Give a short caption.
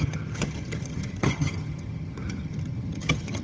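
Hands rummaging through the wiring of a ceiling cassette air-conditioner's indoor unit: cables rustling, with a few sharp clicks of plastic connectors and metal parts.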